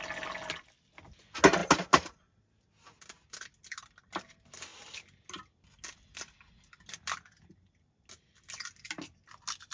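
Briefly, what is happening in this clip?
Cooking sounds in short edited clips: dishes and utensils clinking and tapping, and stretches of steady hiss.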